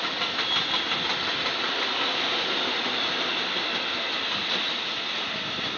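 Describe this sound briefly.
Loaded freight wagons carrying steel wire coils roll past with a steady rumble of wheels on rail and some clacking over rail joints.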